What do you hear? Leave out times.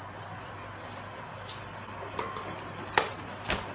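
Plastic cling film crinkling and crackling as it is handled and stretched over a glass mixing bowl.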